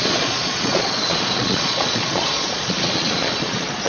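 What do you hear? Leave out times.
Freight train passing close by.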